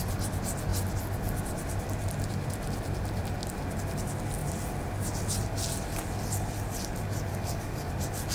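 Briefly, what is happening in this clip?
Quick scratchy strokes over a customer's face and skin, coming in clusters, as a barber works on a shave and face treatment.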